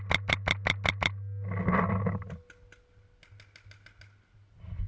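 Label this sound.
paintball gun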